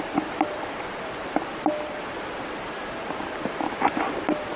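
A handful of short, sharp knocks and clicks, about five of them spread over a few seconds, over a quiet background.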